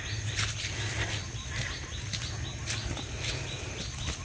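Footsteps of hikers on a dirt jungle trail strewn with dry leaves, with irregular crunches and scuffs. Behind them are rapid high chirps from forest wildlife, repeating about three to four times a second.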